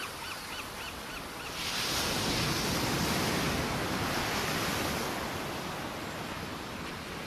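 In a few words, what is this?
ocean waves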